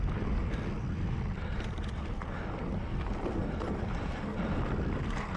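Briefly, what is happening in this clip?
Mountain bike ridden fast down a dirt trail: wind buffeting the microphone over the steady rumble of tyres on the ground, with frequent knocks and rattles as the bike hits bumps.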